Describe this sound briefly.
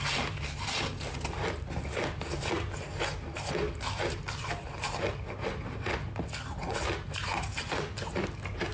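Close-up chewing of a lump of frosty packed ice: a steady run of crisp crunches and crackles.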